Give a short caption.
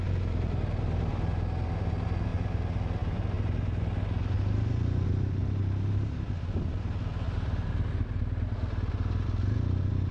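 BMW R1200RT motorcycle's boxer-twin engine running steadily as the bike is ridden.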